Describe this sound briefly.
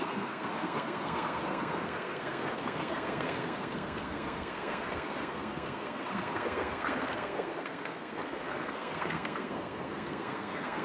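Sea water washing and lapping against shore rocks, a steady rushing hiss.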